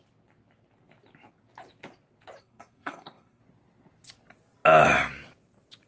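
A man drinking beer from a bottle: faint gulps and swallowing sounds, then a loud, short voiced exhale after the drink about five seconds in.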